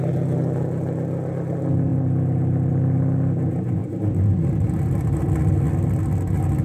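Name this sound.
car engine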